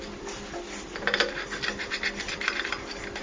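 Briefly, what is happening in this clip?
Light metal clicks and scrapes of a screwdriver working against the bearings in a Suzuki GS150's aluminium crankcase half.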